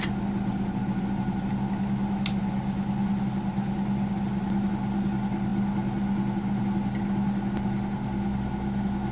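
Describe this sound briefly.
A steady low machine hum, with a few faint, sharp ticks scattered through it.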